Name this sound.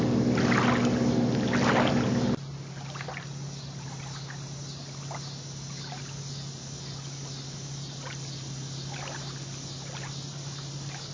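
lapping waves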